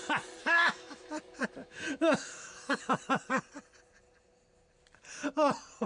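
A person laughing in quick short bursts, each falling in pitch. The laughter breaks off for about a second and a half midway, then starts again in a second run.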